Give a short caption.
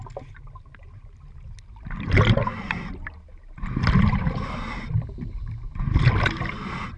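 Open-circuit scuba breathing heard underwater.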